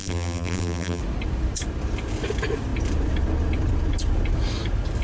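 Low rumble of a Ford's engine and tyres heard from inside the cabin as it moves slowly in traffic, a little louder after about three seconds, with a few light clicks.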